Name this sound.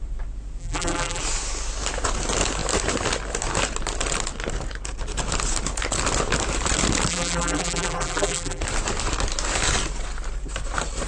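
paper bag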